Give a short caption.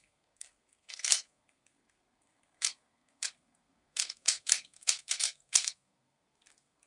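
3x3 speed cube being turned by hand: plastic layers clacking in quick runs of turns, with short pauses between the runs.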